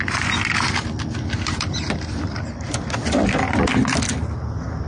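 Metal tape measure being handled and its blade pulled out: scattered small clicks and rattles, with a louder cluster of knocks and handling noise around three to four seconds in.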